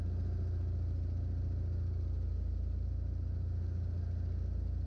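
Steady drone of a Jabiru 250 light sport aircraft's engine and propeller heard inside the cockpit, running evenly at reduced power in a descent toward landing.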